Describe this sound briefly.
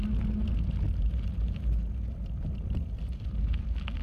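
Wind buffeting the microphone of a camera riding along on a moving bicycle: a loud, steady low rumble, with the odd click and knock from the ride over the path.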